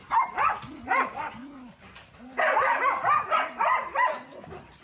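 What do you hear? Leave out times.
Several dogs barking in quick runs of short barks.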